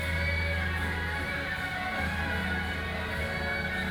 temple fair, “Din Tao”ßLeader of the parade